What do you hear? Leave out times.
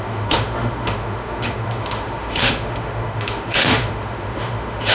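Cordless drill run in short trigger bursts, driving screws to fix the vise to the underside of the bench.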